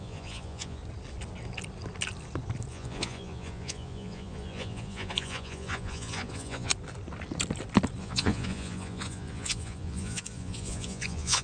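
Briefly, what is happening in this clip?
Close-up biting and chewing of grilled sausages.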